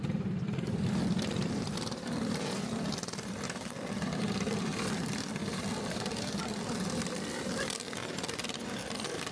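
A group of motorcycle engines running, a loud steady drone that holds throughout.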